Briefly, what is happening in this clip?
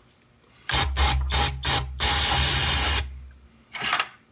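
Toothbrush scrubbing the inside of a car's throttle body: a quick run of scratchy brushing strokes and clicks.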